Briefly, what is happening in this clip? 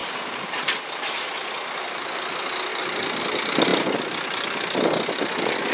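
Steady outdoor rumble of distant motor traffic.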